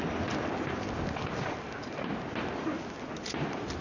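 Aerial fireworks shells bursting in an irregular series of sharp bangs, with the strongest bangs near the end.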